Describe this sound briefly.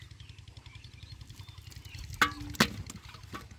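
Bare hands working in wet pond mud with small squelches and clicks, over a steady low rumble.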